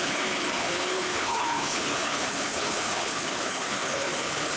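Steady hiss of heavy rain on a wet road, with truck and motorcycle engines running under it.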